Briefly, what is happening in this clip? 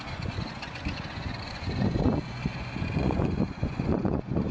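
Electric motor and gears of a Velocity Toys Speed Wagon 6x6 RC truck whining as it drives away.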